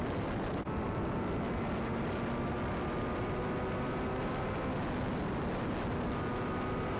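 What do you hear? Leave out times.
Kawasaki Z900's inline-four engine running at high revs in sixth gear at highway speed, its pitch slowly climbing in stretches as it accelerates, under a heavy rush of wind noise.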